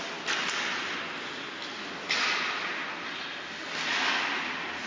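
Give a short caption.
Ice hockey play: skates scraping and carving the ice in repeated swells of hiss.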